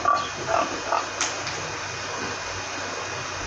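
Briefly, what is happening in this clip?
Domestic pig grunting.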